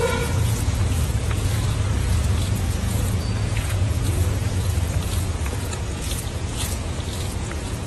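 A hand squishing and rubbing a wet spice paste on a banana leaf, with soft scattered squelches and leaf crinkles over a low steady rumble.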